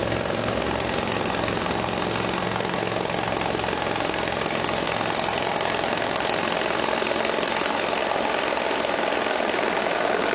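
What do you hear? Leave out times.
Helicopter's main rotor and turbine engines running at full power as it approaches and sets down on a helideck, a steady loud din.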